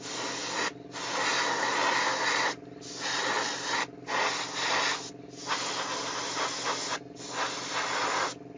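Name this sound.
airbrush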